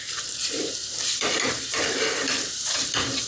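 A spatula stirring and scraping chopped onions and flour around a stainless steel pot, in irregular strokes about two a second, over a faint sizzle of oil on low heat: the flour is being toasted with the fried onions in olive oil.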